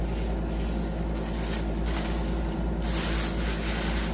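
Thin plastic shopping bag rustling and crinkling in surges as it is handled, starting about half a second in, over a steady low hum.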